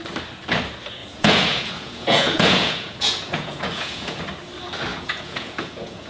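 Two loud slams about a second apart, each sharp with a short ring after it, followed by quieter scattered knocks.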